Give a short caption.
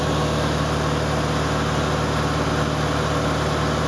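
Small propeller airplane's engine and propeller droning steadily in cruise, heard from inside the cabin: an even rumble with several steady hum tones that never change.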